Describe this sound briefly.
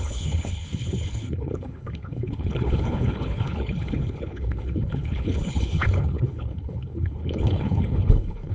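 Underwater scuba breathing through a regulator, heard close up.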